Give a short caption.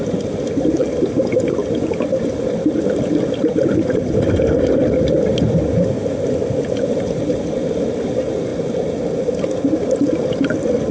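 Muffled underwater rumble and gurgling of air bubbles, with a steady crackle and no clear single event.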